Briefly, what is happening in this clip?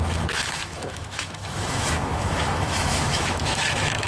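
Dry wood cracking as a tree branch is broken by hand.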